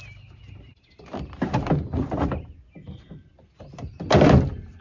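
Plastic rustling and light knocks as the door trim panel and vapour barrier are handled, then one loud thunk a little after four seconds in as the plastic door panel is set onto the door.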